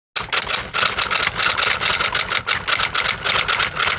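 Typewriter keys striking in a quick, steady run of about seven clacks a second, starting suddenly just after the beginning.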